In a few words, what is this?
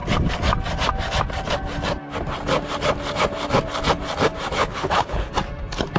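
hand saw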